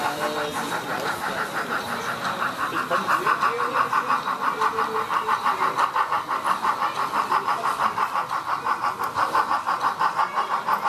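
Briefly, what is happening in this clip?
HO-scale model steam locomotive running with a train of flat cars.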